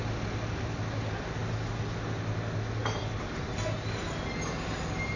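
Coffee-shop background noise: a steady low hum with two light clinks of crockery, about three and four seconds in.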